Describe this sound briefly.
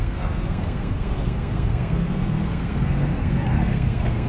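Bus engines idling close by and roadside traffic running steadily as a low, continuous drone, with faint voices of people in the background.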